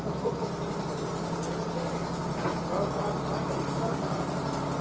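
A steady low drone of an idling engine, with faint voices in the background.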